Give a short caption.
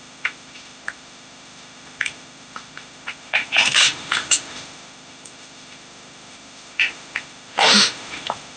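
Sparse small clicks and crackly handling noises from a paintball marker being handled on a tabletop.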